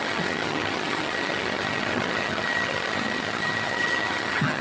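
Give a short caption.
Vacuum cleaner running steadily, a constant rushing noise with a high whine, and two short thumps late on.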